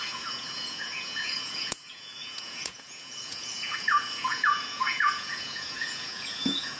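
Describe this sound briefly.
Steady high chorus of chirping insects, with short bursts of quick bird chirps several times.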